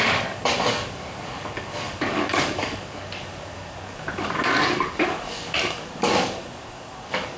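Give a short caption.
Galvanized sheet metal rattling and flexing as it is handled into a sheet-metal bender, with a string of irregular metal clanks and knocks as the machine's clamp and bending leaf are worked.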